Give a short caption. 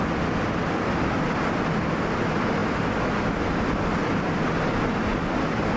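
A steady, loud rushing hiss with no change and no distinct events.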